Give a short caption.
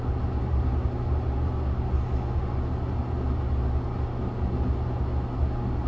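Steady low hum of a ventilation fan, unchanging throughout.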